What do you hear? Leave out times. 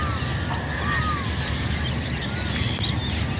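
Open-field ambience: many small birds chirping and calling in quick, scattered notes over a steady low rumble.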